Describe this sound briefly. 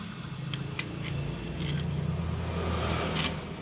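Scattered light metallic clicks and clinks of brass pipe fittings and an adjustable wrench being handled and set on a coupling nut, over a low steady hum.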